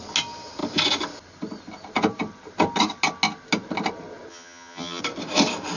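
Irregular small metallic clicks and short rattles as a screwdriver works the screw on a wind-up gramophone's speed-control shaft and the brass speed lever is moved on the motor board.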